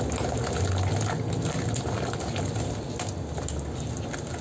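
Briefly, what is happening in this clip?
Whisk stirring thick cake batter in a glass bowl.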